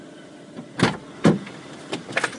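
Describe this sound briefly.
A faint steady hum in a vehicle cab.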